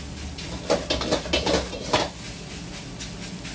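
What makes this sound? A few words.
wok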